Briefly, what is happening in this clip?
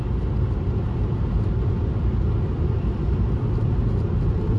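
A car driving at highway speed.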